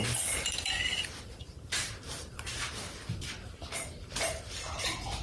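A metal spoon stirring and clinking in a drinking glass, loudest in the first second, followed by fainter small clinks and sips as the drink is drunk.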